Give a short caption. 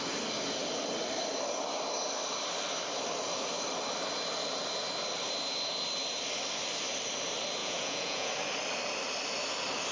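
Dassault Mirage fighter's SNECMA Atar turbojet running loud and steady on the runway.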